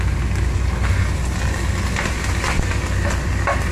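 Minced pork sizzling in hot oil in a frying pan, with a few sharp clicks and knocks as a wooden spatula presses and breaks up the meat against the pan.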